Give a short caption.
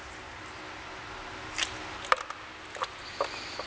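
Hand tools and metal bolts being handled: irregular sharp metallic clicks and taps.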